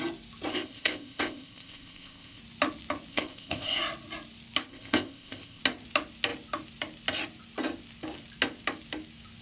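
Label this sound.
stir-frying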